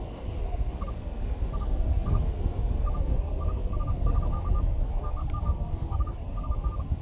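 Minelab Manticore metal detector sounding short, high target beeps of one pitch, singly and in quick runs, as it passes over a target. Under them runs a steady low rush of surf and wind on the microphone.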